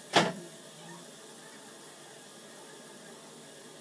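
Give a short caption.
Chopped onion with cumin seeds sizzling steadily in hot mustard oil in a nonstick pan while being stirred, with scattered sharp knocks of the spatula against the pan.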